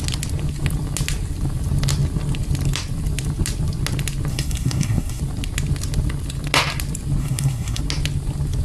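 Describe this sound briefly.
Campfire crackling.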